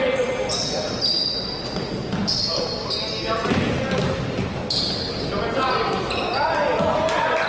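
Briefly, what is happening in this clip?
A basketball bouncing and sneakers squeaking on a hardwood court, many short high squeaks scattered through, during a youth basketball game. Voices of players and onlookers carry through an echoing gym.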